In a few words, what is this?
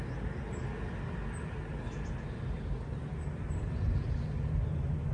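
engine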